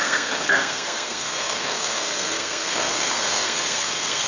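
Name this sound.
gunpowder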